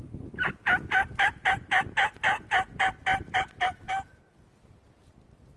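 A hand-held turkey call blown by mouth in a fast run of about fifteen notes, roughly four a second, that stops about four seconds in. The call is worn out.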